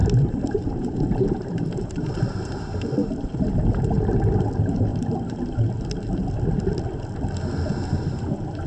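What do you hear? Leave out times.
Underwater sound picked up by a diver's camera: a steady low rumble of water.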